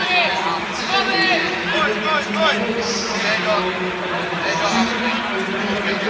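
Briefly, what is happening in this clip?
Indistinct voices talking and calling in a near-empty football stadium, over a steady low hum.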